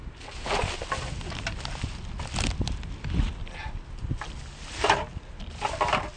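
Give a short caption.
Irregular rustling and crackling of a black plastic bin bag and dry reed stalks as litter, including a plastic bottle, is picked out of the verge and dropped into the bag.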